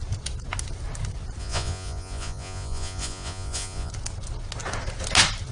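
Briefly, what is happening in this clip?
Wood logs burning on a fireplace grate, crackling with scattered sharp pops over a faint low rumble.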